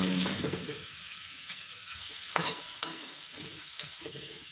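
Metal spatula stirring and scraping shredded tuna around a wok over a steady sizzle of hot oil, with a few sharp clinks of the spatula against the pan around the middle and near the end.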